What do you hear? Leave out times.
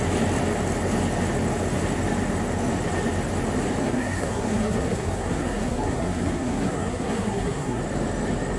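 Diesel locomotive running with a low engine drone as it hauls slowly along the track.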